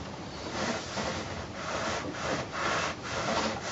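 Small craft iron sliding back and forth over cotton patchwork on a padded pressing mat, heard as a series of faint, soft rubbing strokes.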